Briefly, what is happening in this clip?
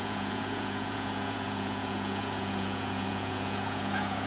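Caterpillar D6R XL bulldozer's diesel engine running steadily while the dozer works.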